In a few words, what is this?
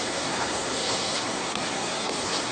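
plastic bag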